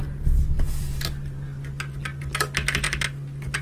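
Computer keyboard and mouse clicks: a scattered run of short, light clicks, some in quick little clusters, over a low steady hum.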